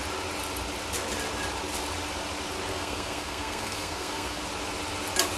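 Scissors snipping through a plastic courier mailer bag, faint crinkles and snips over a steady low hum, then loud plastic crackling and rustling near the end as the cut strip is pulled away.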